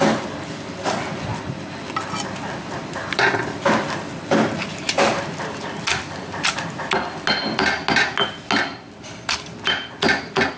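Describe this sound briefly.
Rhythmic chopping on a wooden block, probably a cleaver, with a short metallic ring on some strokes.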